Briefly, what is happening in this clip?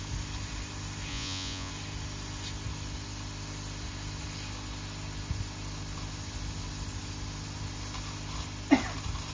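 Steady hiss of air from a hot-air handpiece aimed at a circuit board, with a low hum underneath.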